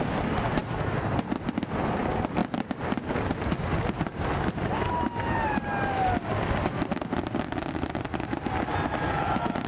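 Fireworks bursting in a rapid, almost continuous volley of bangs with dense crackling between them.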